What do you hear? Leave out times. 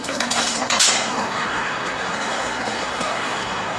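Two sharp smacks from wrestling on a trampoline ring.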